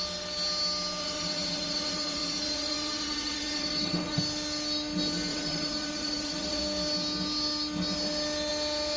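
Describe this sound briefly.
AccTek CNC router spindle spinning up.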